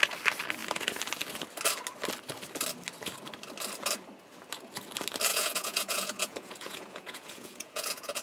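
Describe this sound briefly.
Close handling noise from nail art brushes being slid into the elastic loops of a fabric brush holder in a kit bag: irregular rustling with many light clicks and knocks.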